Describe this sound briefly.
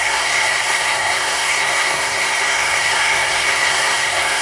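Handheld craft heat gun blowing steadily as it heats a store receipt to darken it: an even rush of air with a faint high whine.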